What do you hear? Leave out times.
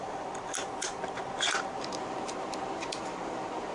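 Light clicks and taps of 3D-printed plastic parts being handled: landing-gear pieces, the stand's small drawer and its base.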